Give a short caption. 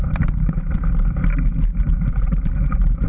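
Steady wind rush and rumble on the microphone of a camera riding on a moving mountain bike, with many small rattling clicks from the bike over the dirt trail.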